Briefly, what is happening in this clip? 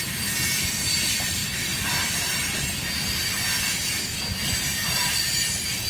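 Freight cars of a Norfolk Southern mixed freight, boxcars and tank cars, rolling past with a steady rumble of wheels on rail, scattered clicks and high-pitched wavering wheel squeal.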